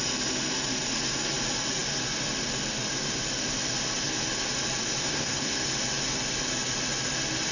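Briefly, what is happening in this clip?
Hot air rework station blowing a steady hiss of air while a small capacitor held in tweezers is reflowed onto a laptop motherboard.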